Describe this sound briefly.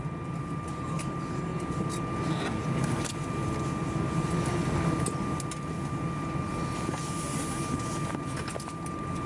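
Cabin noise of an Airbus A319 taxiing with its CFM56 engines at idle: a steady low rumble with a thin, steady high whine over it.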